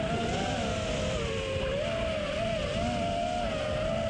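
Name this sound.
drone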